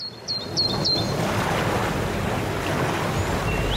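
Outdoor ambience of steady background noise, with a small bird calling four short, high chirps in quick succession about half a second in and one rising note near the end.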